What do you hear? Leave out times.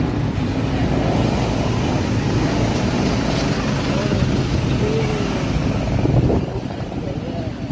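Diesel engines of large tour buses running steadily at idle or crawling close by, with people's voices talking in the background.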